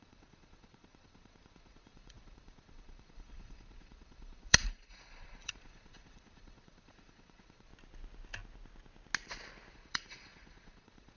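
A shotgun fires one very loud, sharp shot at close range at a driven pheasant, about five seconds in, with a short echo after it. Four fainter shots follow over the next five seconds, the last two about a second apart.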